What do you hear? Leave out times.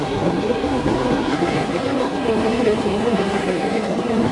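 Freight train passing.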